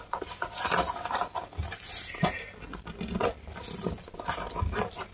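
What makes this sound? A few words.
packaging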